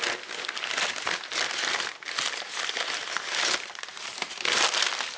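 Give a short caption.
Packing paper and bubble wrap crinkling and rustling as they are pulled off a small cast iron skillet.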